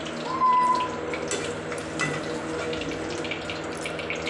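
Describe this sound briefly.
Vegetables sizzling as they fry in oil in a steel kadai, with the clinks and scrapes of a slotted steel spoon stirring them against the pan.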